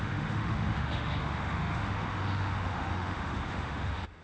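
Outdoor background of a steady low rumble and hiss, with a small bird chirping a few short, high, falling notes, often in pairs. The sound drops away abruptly near the end.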